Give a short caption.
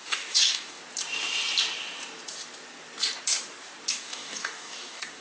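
Close-miked eating of sauced chicken wings.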